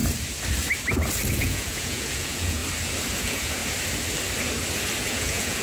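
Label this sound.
bulbul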